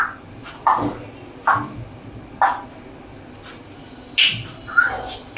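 African grey parrot making a string of short, sharp clicks and pops, irregularly spaced. The loudest comes about four seconds in, and several quicker ones follow near the end.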